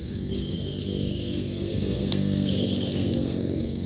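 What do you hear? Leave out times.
Insects chirping steadily in a high band over a low droning hum, with a few sharp crackles from the wood cooking fire.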